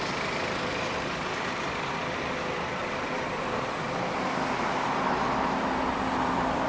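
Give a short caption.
Road traffic: motor vehicle engines running.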